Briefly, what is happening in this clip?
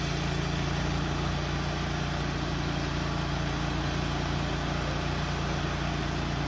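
Gas engine of a Wood-Mizer LT15GO portable band sawmill running steadily as the saw head is pushed along a log, cutting a board.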